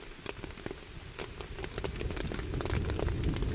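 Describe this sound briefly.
Raindrops tapping irregularly close to the microphone.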